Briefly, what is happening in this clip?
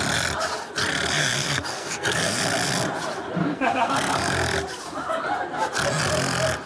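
A man snoring in exaggerated stage fashion.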